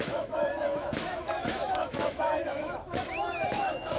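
Crowd of protesters chanting slogans together, with a sharp beat about twice a second keeping time.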